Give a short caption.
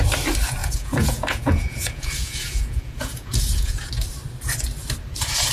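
Sheets of coloured paper and cards rustling and sliding across a tabletop as they are gathered up, in several short bursts with a few light taps.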